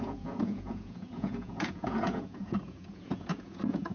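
Cables and plastic connectors being handled and plugged in by hand: irregular rustling and small clicks, with a sharper click a little before two seconds in and another near the end.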